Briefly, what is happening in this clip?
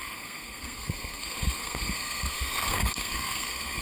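Rushing whitewater of a river running high, heard from a kayak.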